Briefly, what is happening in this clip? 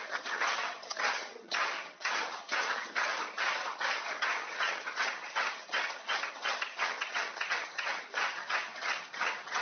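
Theatre audience applauding, clapping together in a steady even rhythm.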